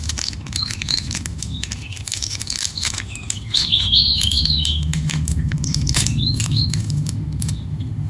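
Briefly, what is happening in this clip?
Small birds chirping in repeated bursts of short high calls, over the crinkle and click of plastic and foil candy wrappers being handled.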